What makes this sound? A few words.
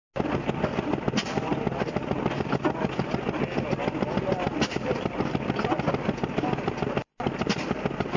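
engine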